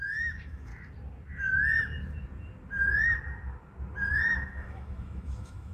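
A high whistled call, each one rising then dipping, repeated four times about a second and a half apart.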